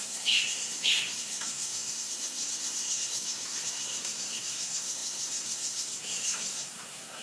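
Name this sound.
bird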